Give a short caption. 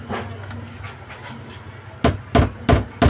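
Hammer blows.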